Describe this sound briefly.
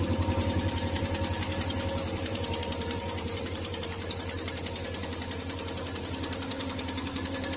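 RZJD-350J V-bottom paper bag machine running at production speed, about 648 bags a minute: a fast, even mechanical clatter over a steady low hum.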